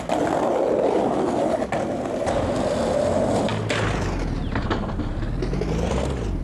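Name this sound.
skateboard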